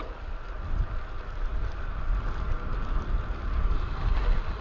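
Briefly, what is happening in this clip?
Wind buffeting a bike-mounted camera's microphone while road cycling, with a steady rush of tyre and road noise.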